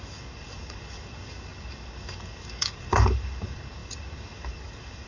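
Parts of a Mikuni carburetor being handled as the float-bowl screw and float bowl come off: a small click, then one sharp knock about three seconds in, then a few faint ticks.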